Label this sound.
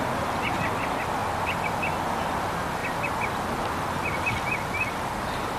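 bird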